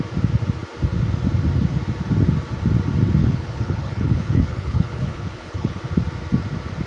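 Steady whirring air noise with an uneven, gusty low rumble. It drops out completely for a split second near the end.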